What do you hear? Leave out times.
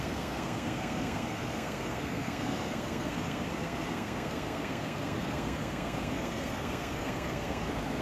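Rushing water of a mountain stream, a steady, unchanging rush.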